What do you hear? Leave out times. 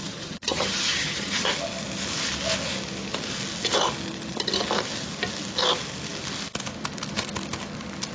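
A steel spatula scraping and stirring chopped onions, tomatoes and chillies frying in an earthen pan over a wood fire: a steady sizzle under runs of quick, sharp scrapes against the pan.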